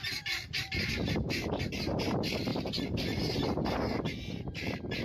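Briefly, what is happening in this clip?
Helmeted guinea fowl calling with harsh, rapidly repeated cries.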